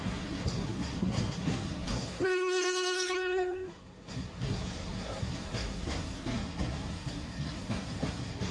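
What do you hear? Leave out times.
Container freight train's wagons rolling past, a steady rumble with rapid clicking of wheels over rail joints.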